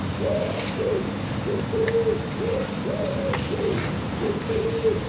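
Pigeon cooing: a long unbroken run of short, low, arched coos, one after another, starting just under half a second in.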